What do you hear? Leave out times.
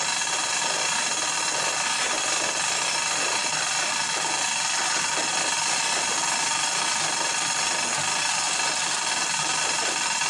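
Electric chain hoist motor running steadily under load as it lifts an engine and transaxle, a constant high-pitched whine.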